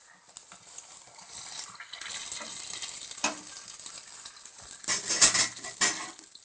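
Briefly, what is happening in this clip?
Malpua batter deep-frying in medium-hot oil in a kadhai, sizzling steadily, while a perforated metal slotted spoon stirs and presses it in the pan.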